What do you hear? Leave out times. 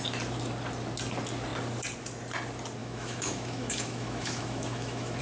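People eating at a table: wet chewing and lip-smacking, with a few scattered clicks of forks against plates, over a steady low hum.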